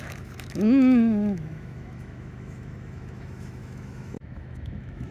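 A woman's short, wavering 'ooh'-like vocal sound about half a second in, over a faint steady hiss and low hum.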